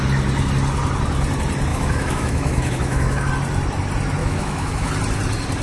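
A motor vehicle running: a steady low engine hum with road noise, the hum weakening about four and a half seconds in.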